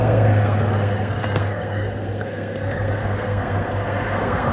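Steady low rumble of wind on the microphone and tyre noise from a bicycle rolling on a paved road, with a few faint ticks.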